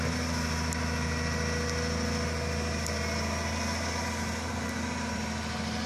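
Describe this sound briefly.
Doosan DX300LC crawler excavator's diesel engine running steadily under work, with a steady whine over the engine note.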